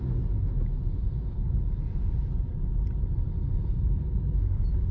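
Car engine and road noise heard inside the cabin: a steady low rumble as the car accelerates in second gear.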